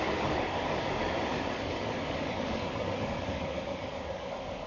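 Freight train of tank wagons and tank containers passing close by, a steady loud rumble and clatter of the wagon wheels on the rails that eases slightly near the end.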